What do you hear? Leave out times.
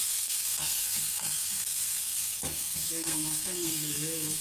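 Onions and tomatoes sizzling in hot oil in a kadai as they are sautéed and stirred with a metal slotted spatula, with several sharp taps of the spatula against the pan.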